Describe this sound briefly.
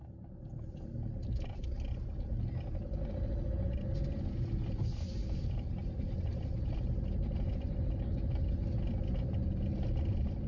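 Car driving, heard from inside the cabin.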